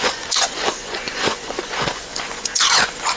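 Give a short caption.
Close-miked chewing of powdery blended ice: a continuous, irregular crunching with now and then a sharper crunch.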